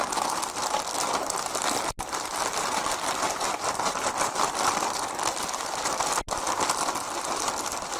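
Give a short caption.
Plastic zip-top bag crinkling and rustling as braided pretzels are shaken and tumbled inside it to coat them in seasoning. It goes on without a break except for a few very short drops to silence.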